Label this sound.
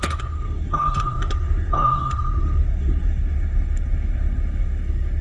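car chime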